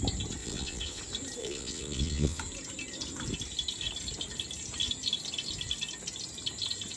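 Open wood cooking fire crackling and hissing steadily, with many small pops, under occasional low thumps.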